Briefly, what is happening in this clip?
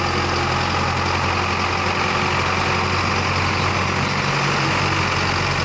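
Mercedes-Benz 1217 diesel truck engine running as the truck drives up, passes close by and pulls away.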